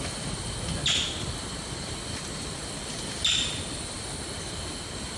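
Forest ambience: a steady high insect drone, broken twice by a short, sharp high chirp that starts suddenly and fades quickly.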